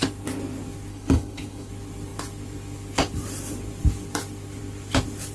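Cards dealt one at a time onto a cloth-covered table. Faint, short taps, about seven of them spaced out, the loudest a little under one and a half seconds in.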